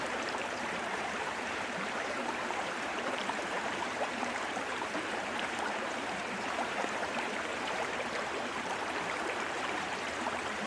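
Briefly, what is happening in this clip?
Steady rush of flowing water with a fine bubbling crackle in it, even in level throughout.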